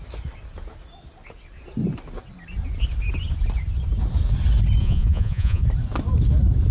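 Outdoor wind rumbling on the camera microphone, heaviest in the second half. Scattered light knocks fit footsteps on rock.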